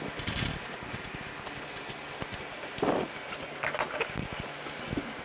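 Light metallic clinks and taps of bolts and tools as the gearbox-to-engine bolts on a BMW R90/6 are started by hand, with a quick cluster of sharp clicks about three and a half seconds in.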